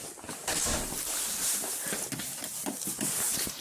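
A door being worked, with a loud rush of noise about a second in, then scattered clicks and knocks and a smaller swell of noise near the end.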